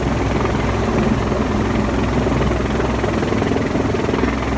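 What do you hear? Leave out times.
Helicopter hovering close overhead: loud, steady rotor and turbine noise that does not change.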